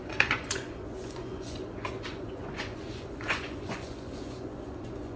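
A few faint clicks and rustles of things being handled in a kitchen, over a low steady hum.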